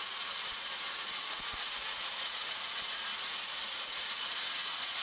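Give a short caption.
Large band sawmill cutting lengthwise through a curved teak log: a steady, high-pitched hiss of the blade in the wood over the running machinery.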